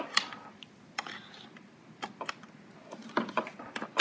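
Light, irregular clicks and taps of a USB cable plug and plastic OTG adapter being handled and fitted into a laptop's port.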